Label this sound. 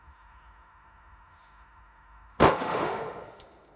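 pistol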